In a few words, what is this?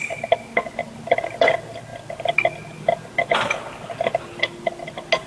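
chemical reaction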